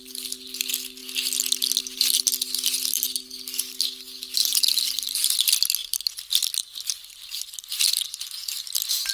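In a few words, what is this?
tuning fork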